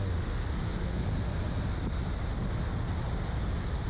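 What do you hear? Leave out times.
Wind noise buffeting the microphone of a car-mounted camera, over the sound of the car's engine and tyres as it is driven at speed through an autocross course.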